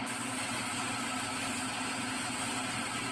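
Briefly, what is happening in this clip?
Paint spray gun hissing steadily as it sprays the colour coat onto a car bumper, over the steady running of an air compressor.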